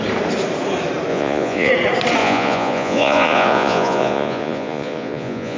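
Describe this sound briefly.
Voices calling out in bursts, echoing in a large sports hall, with a few sharp knocks of blows landing between two fighters.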